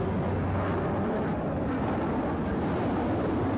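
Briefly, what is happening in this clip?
Loud, steady low roar with no breaks, close to the top of the recording's range.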